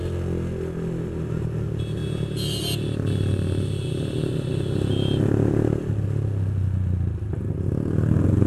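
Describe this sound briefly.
Yamaha 155 cc single-cylinder sport motorcycle with a loud full-system aftermarket exhaust, first running at low speed.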